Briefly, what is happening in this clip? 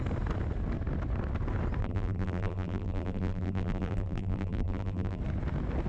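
Steady wind noise buffeting the camera microphone on a moving Harley-Davidson Ultra Limited motorcycle, over the low, even sound of its V-twin engine cruising.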